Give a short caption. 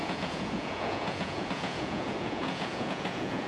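Container freight train running through a station without stopping.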